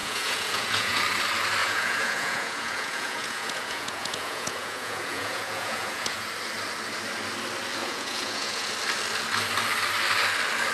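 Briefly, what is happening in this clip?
Rail depot ambiance of idling electric locomotives.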